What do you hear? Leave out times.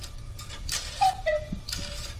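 Meccano-built electromechanical cuckoo clock striking nine o'clock.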